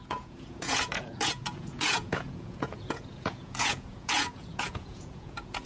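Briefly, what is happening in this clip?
Steel bricklaying trowel scraping mortar and tapping against bricks as they are laid.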